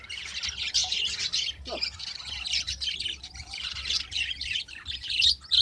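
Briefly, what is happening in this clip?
A flock of caged budgerigars chattering, many quick high chirps and squawks overlapping without pause.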